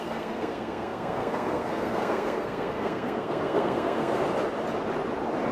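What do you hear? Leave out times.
New York City subway trains, R160A and R32 cars, pulling out of the station and picking up speed past the platform, their wheels clattering over the rail joints.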